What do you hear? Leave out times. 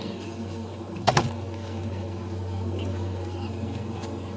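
Ducks quacking over a steady low hum, with a few sharp clicks.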